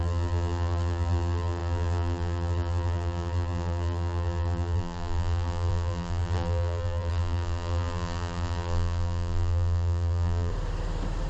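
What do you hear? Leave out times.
A large fishing boat's engines running steadily under way, a deep low drone over the rush of the churning wake.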